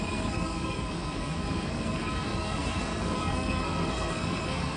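Airliner noise on the apron: a steady, loud rush with several steady high whining tones over it.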